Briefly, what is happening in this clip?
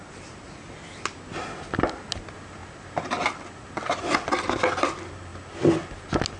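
Small plastic clicks and knocks as the opened two-piece plastic casing of a handheld UV lamp is handled and its halves are set down on a wooden table.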